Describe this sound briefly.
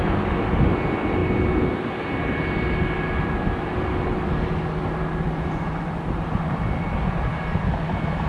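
Airbus A220-100 jet airliner's Pratt & Whitney PW1500G geared turbofan engines running steadily, a high whine of two held tones over a low rumble.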